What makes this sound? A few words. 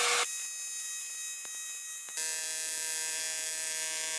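TIG welder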